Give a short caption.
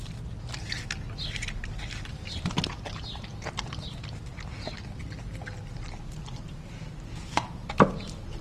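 A Kelpie–German Shepherd cross chewing and gnawing raw frozen turkey steaks in a stainless steel bowl, with sharp crunches, knocks and clicks at irregular intervals.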